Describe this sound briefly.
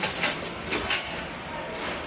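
Irregular light metallic clicks and knocks as the clamp knobs on a stainless-steel multi mill's lid are unscrewed by hand to open the grinding chamber.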